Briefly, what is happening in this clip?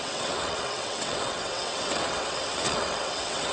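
Electric hand mixer running at speed, its beaters whipping a pale, foamy batter in a glass bowl: a steady motor whine over whooshing noise.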